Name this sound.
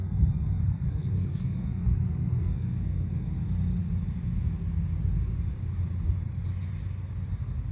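outdoor ambience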